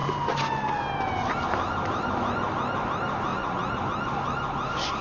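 Police car siren: one tone slides slowly down, then about two seconds in it switches to a fast yelp, rising and falling about three times a second. It is fainter here than when the car arrives just afterwards.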